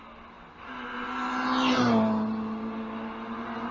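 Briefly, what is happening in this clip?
Classic Mini race cars with A-series four-cylinder engines running hard past one after another, about five going by, each engine note dropping in pitch as it passes.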